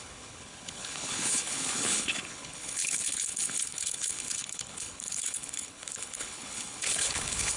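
Snow crunching and crackling: quiet at first, then a dense run of crackles from about three seconds in, with a sudden louder stretch near the end.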